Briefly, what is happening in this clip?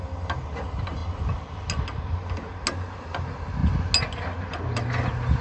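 Irregular sharp metallic clicks and ticks of pliers and hand tools working a small metal part, over a steady low rumble.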